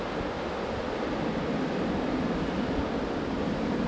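Ocean surf breaking on the shore in a steady wash, with wind buffeting the microphone in a low rumble.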